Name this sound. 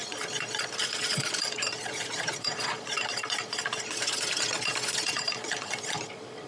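whisk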